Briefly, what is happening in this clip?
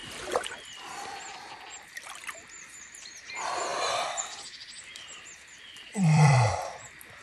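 A man's short, heavy breaths and gasps from the shock of ice-cold water, with two short groans that fall in pitch, and some splashing and trickling of water as he lowers himself in and swims.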